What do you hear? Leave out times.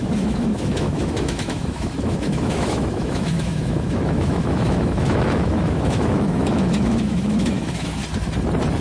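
Motorcycles running at riding speed with wind buffeting the microphone and scattered clattering from the rusty steel cart chassis being towed. The engine drone rises and falls in pitch several times as the throttle changes.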